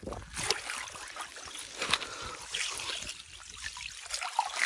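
Water trickling and sloshing in a slushy ice-fishing hole as a large lake trout is lowered into it and released, with scattered small splashes and clicks of slush ice.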